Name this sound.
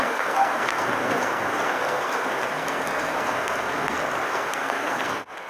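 rain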